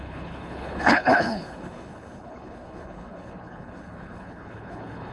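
A man's short non-speech vocal burst, two quick sharp pulses about half a second in, over a steady outdoor background hiss.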